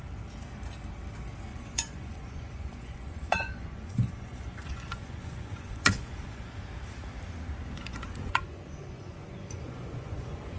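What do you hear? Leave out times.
A few sharp clinks and taps of a metal spoon and barista tools against a glass measuring jug, over a steady low outdoor rumble.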